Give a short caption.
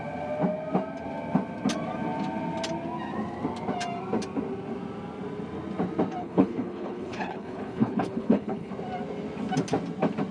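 Kintetsu 3220-series electric train pulling away: its inverter and traction motors whine in several tones that rise steadily in pitch as it gathers speed.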